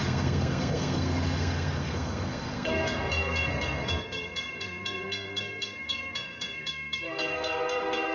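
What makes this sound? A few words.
train horn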